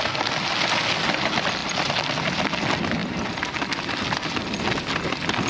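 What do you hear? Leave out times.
E-bike tyres rolling over a loose, stony gravel track.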